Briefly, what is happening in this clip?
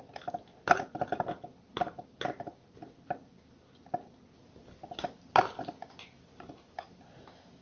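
Close-miked chewing and small mouth clicks.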